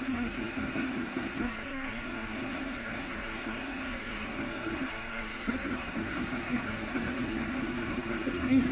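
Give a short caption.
Anet A8 3D printer printing. Its stepper motors buzz in a fast, changing pattern as the hotend moves, and a higher whine comes and goes with the moves, over the steady hum of the cooling fans.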